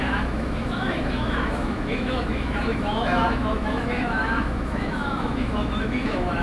Jingtong St., Pingxi Dist., New Taipei City - the station
Pingxi District, New Taipei City, Taiwan, 13 November